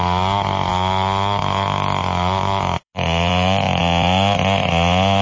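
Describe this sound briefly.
Two-stroke gasoline chainsaw running at full throttle, ripping lengthwise along the grain of a santol log to saw it into planks. The engine note holds steady.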